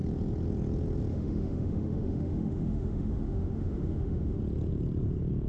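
Wind rushing and buffeting on the microphone of a camera on a moving motorcycle, with the bike's small engine running steadily underneath at cruising speed.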